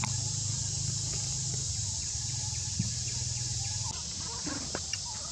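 Steady high-pitched drone of insects in forest undergrowth, running without a break. Two short sharp clicks stand out, one just after the start and one near the end.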